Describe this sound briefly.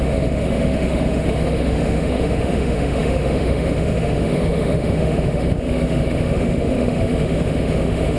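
Prodrive surface-drive outboard motor running steadily, pushing the boat along at cruising speed.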